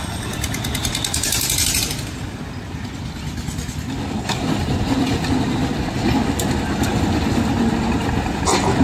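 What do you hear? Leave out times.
Road roller's diesel engine running at low speed as the machine crawls across a railway level crossing.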